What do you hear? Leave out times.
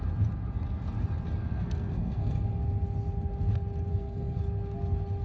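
Cabin noise of an Airbus A321 on its landing rollout, spoilers raised: a loud, heavy low rumble from the wheels and engines as the airliner decelerates on the runway.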